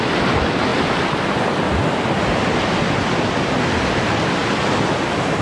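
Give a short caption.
Flood-high whitewater rapids rushing steadily around a solo canoe running them, with paddle strokes splashing and a few sharp knocks.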